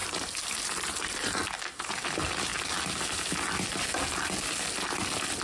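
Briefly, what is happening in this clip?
Gram flour roasting in ghee in a steel kadhai, bubbling faintly with scattered small pops and crackles as it is stirred with a ladle; the besan has begun to roast and froth.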